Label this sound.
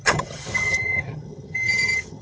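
buzzer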